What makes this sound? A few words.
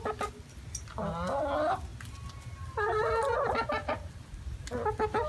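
chicken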